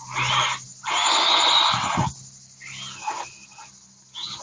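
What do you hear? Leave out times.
Two electric 1:12 and 1:18 scale RC cars driving fast on dirt.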